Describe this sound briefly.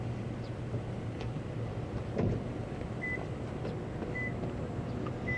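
Railway station ambience.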